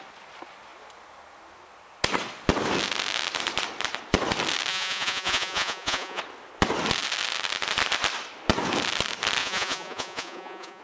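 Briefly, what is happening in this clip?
16-shot firework cake firing shot after shot.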